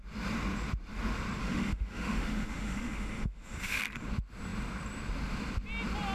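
Jet ski running at speed across choppy sea: steady engine and rushing wind noise, broken by several sudden brief dips. Loud bursts of splashing spray come about three and a half seconds in and near the end.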